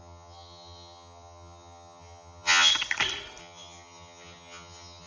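A disc golf disc crashes into the chains of a basket about two and a half seconds in: a sudden metallic jangle of chains that rings and fades over about a second, with a lighter clink a second later.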